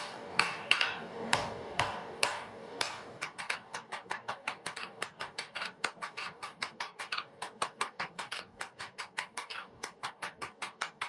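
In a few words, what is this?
hammer on anvil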